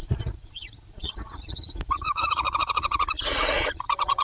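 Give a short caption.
Barn owls calling faintly in the nest: short high chirps.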